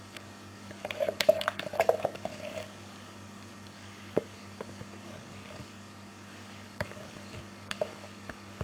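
Thick cold-process soap batter being spooned onto the top of a soap loaf: a busy run of soft clicks, scrapes and squishes about a second in, then scattered single clicks, over a faint steady hum.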